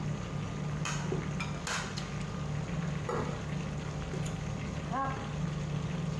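Marinated fish frying in oil in a lidded pan, a steady sizzle. Sharp metal clinks from pot lids being handled come about half a second in, about one and a half seconds in and about three seconds in, and a brief squeak-like tone follows near the end.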